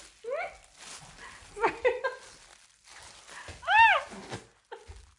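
Dachshund whining in short, high cries, some rising in pitch, the loudest an arched whine about three and a half seconds in.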